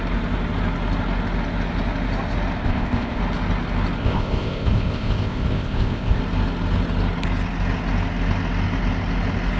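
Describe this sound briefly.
Heavy machinery engine noise, uneven and rough, at the flooded backhoe loader.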